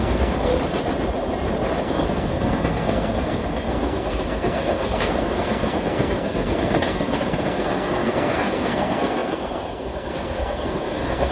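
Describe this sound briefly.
Freight train of boxcars and tank cars rolling past close by.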